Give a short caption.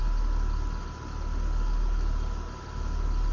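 Outdoor air-conditioner condensing unit running with a failed compressor during a pump-down test.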